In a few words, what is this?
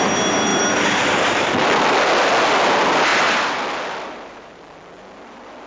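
wind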